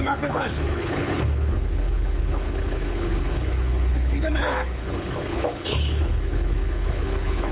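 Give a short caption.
Road traffic.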